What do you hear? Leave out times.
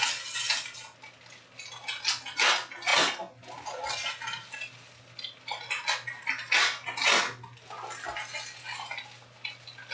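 Trading cards and foil pack wrappers being handled and sorted onto piles.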